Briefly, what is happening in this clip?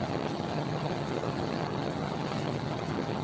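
Torrential rain pouring steadily onto paved ground and puddles.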